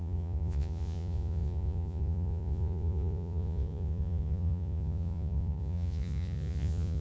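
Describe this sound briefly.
Steady low rumble of a car driving, engine and road noise heard from inside the car.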